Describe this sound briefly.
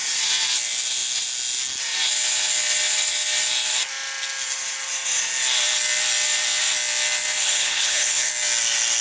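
Electric scroll saw running and cutting a small block of wood: a steady motor buzz under the rasp of the blade.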